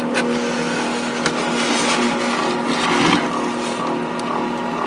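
Little Giant egg incubator running with a steady electric hum, while its foam lid is handled and lifted open with a few light clicks and a brief scrape about three seconds in.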